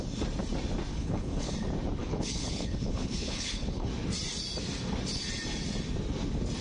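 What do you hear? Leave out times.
Train running along the track, heard from on board at an open door: a steady rumble of wheels on rail, with repeated high hissing and squealing from the wheels.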